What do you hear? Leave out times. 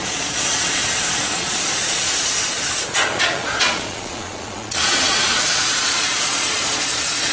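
YAG laser cutting head cutting steel plate: a loud, steady hiss of the cut and its assist gas, sparks flying.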